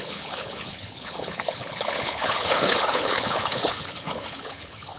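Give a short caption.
Shallow muddy water splashing and sloshing in irregular bursts as a drag net is hauled through it and fish trapped in the net thrash at the surface.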